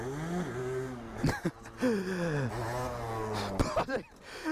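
Moped engine revving, its pitch climbing and then falling away in long sweeps as the throttle is opened and closed, with a few sharp thumps on the microphone.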